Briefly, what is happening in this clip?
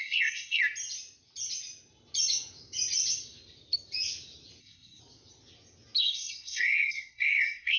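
Male greater green leafbird (cucak ijo) singing in phrases of quick high chips and whistled notes. The phrases include fast runs of five or six repeated sweeping notes, with short pauses between them.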